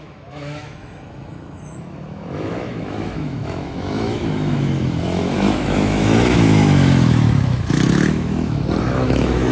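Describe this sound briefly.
Motorbike engines revving, their pitch rising and falling again and again.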